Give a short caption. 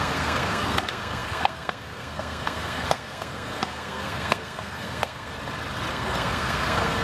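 Metal ladle and spatula clanking and scraping against a large wok as a big batch of flat rice noodles is tossed.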